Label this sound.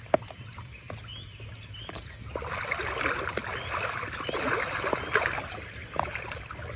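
wading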